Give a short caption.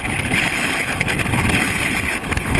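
Freefall wind rushing over a skydiver's camera microphone.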